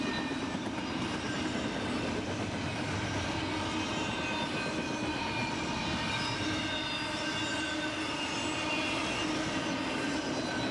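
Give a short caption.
Cars of a BNSF intermodal freight train rolling past: a steady rumble of steel wheels on rail with wheel squeal in several shrill tones that drift in pitch.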